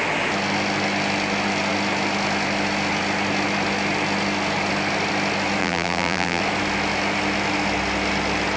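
Steady hiss of aquarium filter pumps and bubbling water, joined a little under half a second in by a steady low hum.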